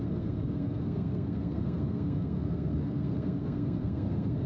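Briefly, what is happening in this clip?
Steady cabin noise inside an Embraer E190 airliner in flight: the even drone of its twin GE CF34-10E turbofan engines and the rush of air over the fuselage, with a low steady hum running under it.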